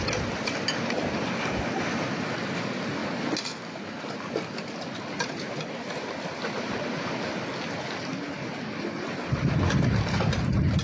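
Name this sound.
wind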